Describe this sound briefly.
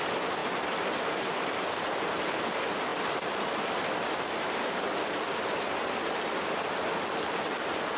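Spring rain falling steadily: an even hiss of rain with individual drops ticking through it.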